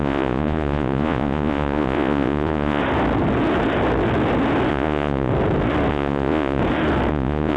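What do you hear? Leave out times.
Motocross bike engine running loud and steady while the bike rides the track, heard close up from a camera mounted on the bike, with wind on the microphone.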